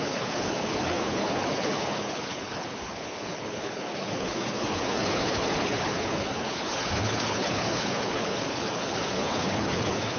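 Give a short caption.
Small sea waves breaking and washing up a sandy beach.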